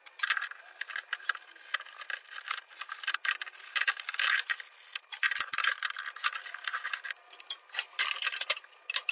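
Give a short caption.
Felt lining being pressed and rubbed into a wooden tray: irregular scraping and rustling strokes, with a few sharp knocks of wood on the bench.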